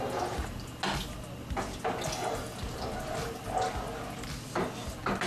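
Wooden spoon stirring a thick creamy chicken stew in a pot, with the spoon knocking sharply against the pot a few times and several knocks in quick succession near the end.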